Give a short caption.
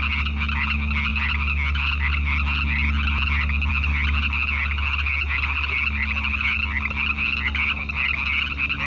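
Dense chorus of many frogs calling together: a continuous mass of rapid, overlapping calls, with a faint low hum beneath.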